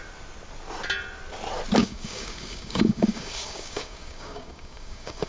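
A rack of raw goat ribs set down into an enamel pot of meat: a sharp knock about one and a half seconds in, then two softer, dull thumps. Before it, an animal gives two short high-pitched calls.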